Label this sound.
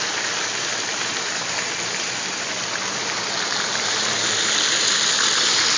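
fountain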